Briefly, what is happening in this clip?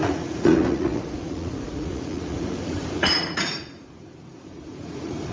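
Knocks and clanks of metal on metal as an aluminium lid is set on a large cooking pot and heavy weights are placed on top to seal it for dum.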